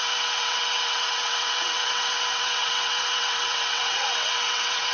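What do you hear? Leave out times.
Laser cutter running while it cuts a living-hinge pattern into 1/8-inch Baltic birch plywood: a steady hiss with a few steady tones, played back sped up.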